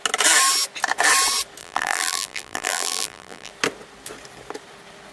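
A powered screwdriver runs in four short bursts of about half a second each, backing out the screws that hold a speaker tweeter in the cabinet's front baffle. A few light clicks follow as the tweeter is handled loose.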